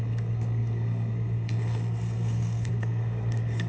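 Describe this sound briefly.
Steady low hum under scattered faint clicks and rustles of an iPhone box and its paper packaging being handled.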